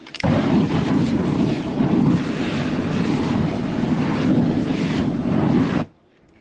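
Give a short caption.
A jet of ignited aerosol spray blown across a canvas as a flame, making a loud, steady rushing noise.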